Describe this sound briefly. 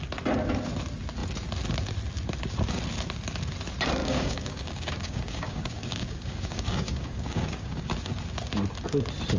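Heart, liver and kidney kebabs on metal skewers sizzling over glowing charcoal, a steady hiss dotted with many small sharp crackles as juices and fat drip onto the coals. Now and then a light metallic clink of the skewers being handled.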